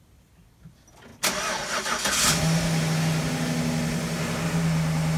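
GMC Sierra pickup truck's engine starting about one and a half seconds in, then settling into a steady idle.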